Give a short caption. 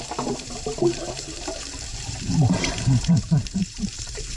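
Muffled underwater sound of water rushing and bubbling as freedivers swim and breathe out bubbles, coming in uneven surges with louder gurgling bursts.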